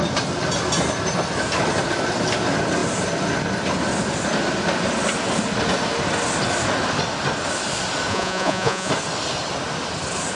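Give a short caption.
Vintage Sydney electric tram running past on its rails.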